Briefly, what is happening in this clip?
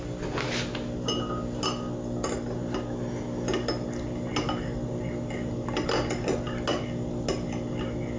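Metal teaspoon stirring tea in a ceramic teacup, clinking against the cup at irregular moments, over a steady low hum.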